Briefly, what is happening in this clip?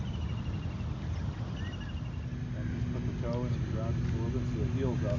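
Outdoor ambience: a steady high-pitched drone with short repeated bird-like chirps.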